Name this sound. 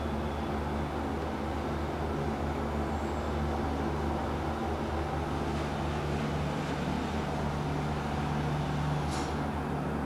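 elevator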